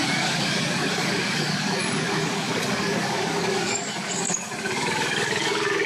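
A motor vehicle engine runs steadily and gets louder near the end.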